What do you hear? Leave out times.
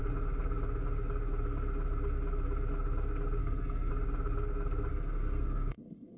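Boat engine idling steadily.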